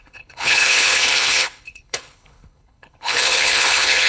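Cordless electric ratchet running in two steady bursts of about a second each, with a short click between them, as it backs out broken exhaust manifold bolts through nuts welded onto them.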